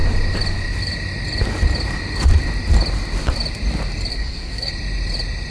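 Crickets chirping in a steady rhythm, a short high chirp about twice a second, with two soft clicks in the middle.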